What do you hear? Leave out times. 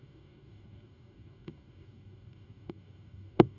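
Scattered light clicks and ticks from a high-altitude weather balloon's camera payload.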